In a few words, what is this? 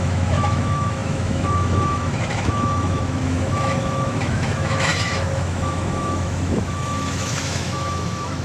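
backup alarm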